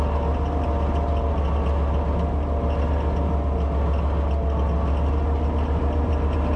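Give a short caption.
County tractor's diesel engine running under way, heard from inside the cab.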